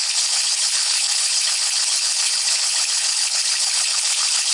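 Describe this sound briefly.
Bosch dishwasher's water spray heard from inside the tub during the rinse and heating stage: a steady, rattling hiss of water hitting the camera and racks.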